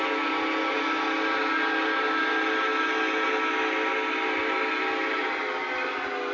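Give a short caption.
Onboard sound system of a Lionel Vision Line O-gauge Santa Fe 2-10-10-2 No. 3000 steam locomotive model, standing still.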